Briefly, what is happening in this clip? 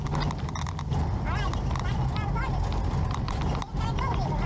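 A vehicle driving through city traffic: its engine and road noise, with a low engine tone that rises and falls as the speed changes, and rough buffeting on the outside microphone.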